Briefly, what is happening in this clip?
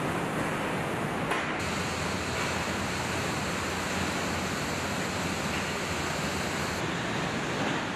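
Steady din of an automotive assembly plant.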